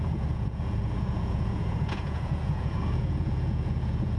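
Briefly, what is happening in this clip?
Harley-Davidson Road King's V-twin engine running steadily as the motorcycle is ridden, its low exhaust note rising and falling slightly in pitch a few times.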